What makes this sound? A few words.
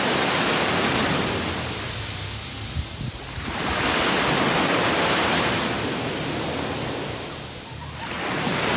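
ocean waves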